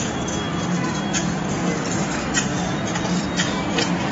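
Heavy metal tailor's shears cutting through blouse fabric, a series of faint, crisp snips about every half second as the blades close along the chalk line.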